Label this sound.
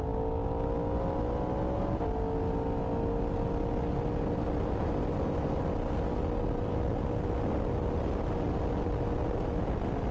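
motorcycle engine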